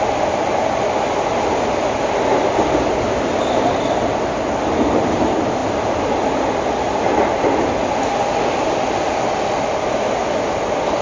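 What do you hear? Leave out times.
SMRT C651 metro train heard from inside the passenger car, running steadily between stations: a continuous rumble of wheels on rail and running gear at an even level.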